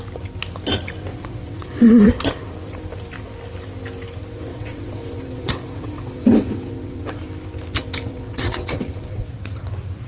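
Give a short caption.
A person chewing a mouthful of noodles close to the microphone, with a few short sharp mouth clicks.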